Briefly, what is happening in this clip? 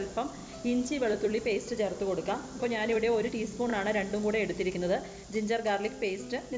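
Chopped onions frying in sunflower oil in a kadai, sizzling as a wooden spatula stirs them.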